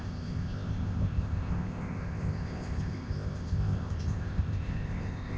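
Freight train cars rolling past: a steady rumble of steel wheels on the rail.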